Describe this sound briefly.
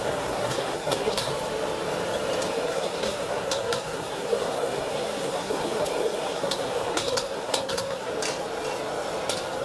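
Food frying in a hot wok or pan over a steady gas burner, with a metal utensil clinking against the pan again and again.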